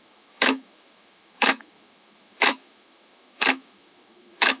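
Ticking clock, six short ticks about a second apart.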